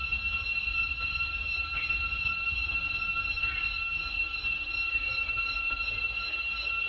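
Steady high-pitched drone of forest insects such as cicadas, with a low rumble beneath. A brief falling squeal near the end.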